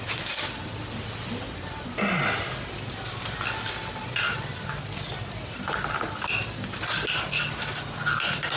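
Scattered light metallic clinks and knocks of tools and parts being handled during work on a motorcycle, coming thicker in the last few seconds, over a faint steady hum.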